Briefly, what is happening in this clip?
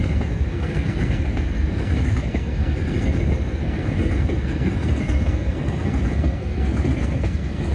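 A freight train passing close by on a slow shunt move.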